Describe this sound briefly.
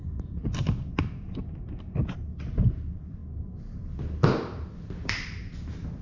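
Irregular knocks, taps and footsteps over a faint steady low hum.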